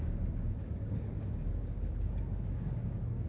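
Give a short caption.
Speedboat engine running steadily under way: an even, low drone with a haze of noise above it.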